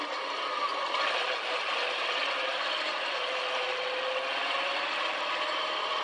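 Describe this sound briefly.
Dune buggy engine running while driving over sand, its pitch drifting slowly up and down with the throttle over a steady rush of noise.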